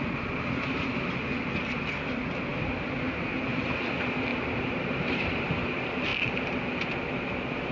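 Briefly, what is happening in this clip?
Ford Escape 3.0 L V6 engine running steadily at idle.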